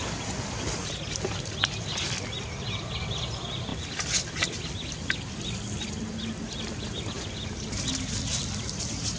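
Outdoor ambience: a steady hiss of background noise with a few scattered sharp clicks and crackles.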